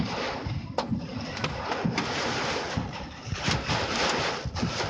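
Heavy rain and gusting storm wind lashing a car, heard from inside the cabin: a steady rushing hiss with uneven low buffeting and a few sharp ticks.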